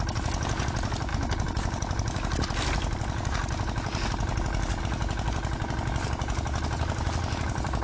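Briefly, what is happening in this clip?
Boat engine running steadily, with occasional light clicks and rattles.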